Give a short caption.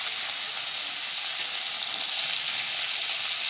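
Taro stolons and potato pieces sizzling in hot mustard oil in a wok.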